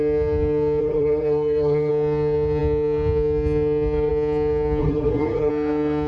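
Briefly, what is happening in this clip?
Ship's horn sounding one long, steady, deep blast that holds the same pitch throughout, a farewell salute for the ferry's last voyage.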